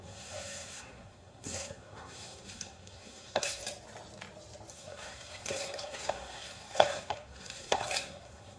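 Garlic cloves, green and red chillies and whole spices dropped by hand into a stainless-steel mixer-grinder jar: scattered clinks and rattles ringing off the metal, the sharpest about six and a half and seven and a half seconds in.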